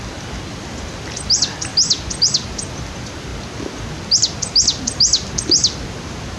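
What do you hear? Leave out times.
A small songbird singing a repeated phrase of three or four high, quick, downward-sweeping notes.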